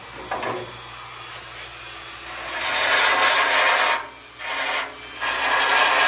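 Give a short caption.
Power belt file (narrow belt sander) grinding paint and primer off a steel frame rail down to bare metal for plug welds.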